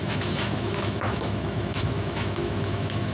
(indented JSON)
{
  "title": "Fričova 6 - Flat sounds with a cat",
  "date": "2020-04-14 14:30:00",
  "description": "the sounds of my flat",
  "latitude": "49.22",
  "longitude": "16.58",
  "altitude": "251",
  "timezone": "Europe/Prague"
}